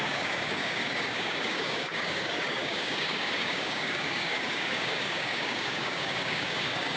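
Steady rush of a shallow, stony river flowing over rocks.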